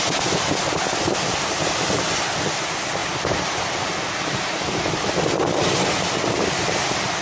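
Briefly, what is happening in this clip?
Wind buffeting the microphone in gusts, over a steady hiss of surf breaking offshore.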